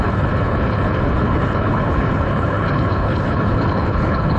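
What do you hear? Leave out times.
Triumph Speed Triple 1050's three-cylinder engine running at a steady cruise.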